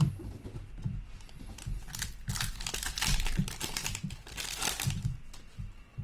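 A foil hockey-card pack wrapper being torn open and crinkled by hand, a dense crackly rustle that swells about two seconds in and dies away near the five-second mark. It follows a few soft handling sounds.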